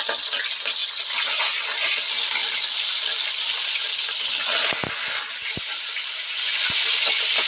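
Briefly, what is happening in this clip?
Barracuda pieces frying in hot oil in a wok.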